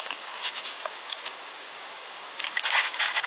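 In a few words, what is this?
handling noise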